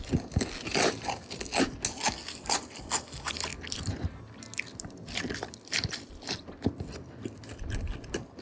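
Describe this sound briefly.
Close-miked eating: a person biting and chewing crunchy food, with irregular loud crunches.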